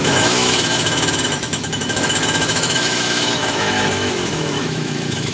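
Pocket bike's small engine revved hard and held high for nearly six seconds as a fast, buzzing rattle, then dropping back suddenly to a low idle near the end.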